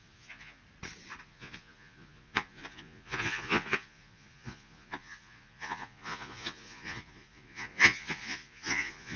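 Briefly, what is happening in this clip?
Handling noise from unboxing a smartphone: irregular rustles, scrapes, tearing sounds and small clicks as the cardboard box, its tray, the phone and a charging cable are handled.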